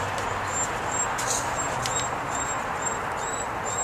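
Steady outdoor background noise, with a faint, high, short chirp repeating about twice a second.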